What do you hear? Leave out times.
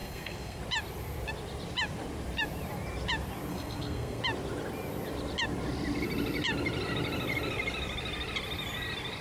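A bird calling over and over.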